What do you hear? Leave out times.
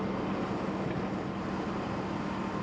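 MAN fire engine's diesel engine running steadily, with a low, even hum under a wash of noise.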